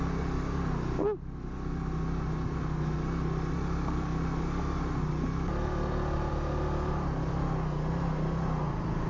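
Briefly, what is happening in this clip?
Suzuki GSX-R150 single-cylinder motorcycle engine running steadily while riding, heard from on the bike.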